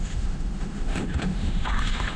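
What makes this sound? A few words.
water splashing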